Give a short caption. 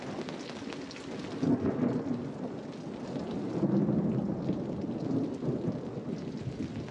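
Rain falling steadily in a thunderstorm.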